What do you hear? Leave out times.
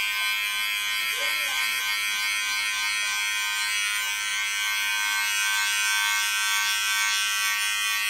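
Barber's electric hair clippers running with a faint, steady buzz.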